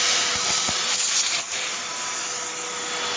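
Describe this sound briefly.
Hoover vacuum cleaner running with its hose and crevice tool sucking up chunks of debris from a rug. A steady motor whine sits under a loud rushing hiss of air that swells and dips as the nozzle works the pile, with scattered crackles and rattles as pieces go up the hose.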